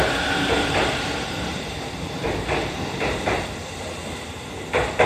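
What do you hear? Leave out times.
E257 series electric train pulling out and passing close by, its wheels clacking over rail joints in pairs. The running sound fades steadily as the last car goes by and the train draws away.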